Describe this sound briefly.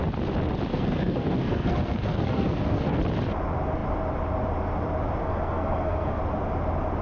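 Wind rushing over the microphone and road noise from a pickup truck towing a boat trailer at highway speed.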